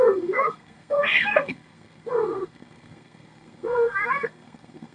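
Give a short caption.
A cat meowing over and over.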